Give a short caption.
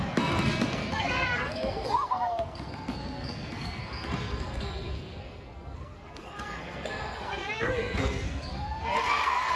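Basketball bouncing on a gym floor during play, with voices of players and spectators echoing around the hall.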